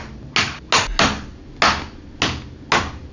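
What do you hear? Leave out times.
Large kitchen knife chopping into the top of a young husked coconut on a cutting board.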